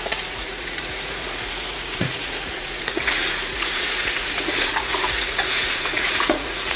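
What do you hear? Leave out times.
Chicken pieces, peppers, onions and cashews sizzling in a hot wok while a wok spatula stirs and scrapes them, with a few light knocks.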